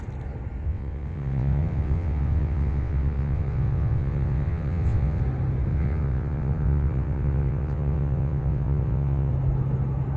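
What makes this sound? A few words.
boat motor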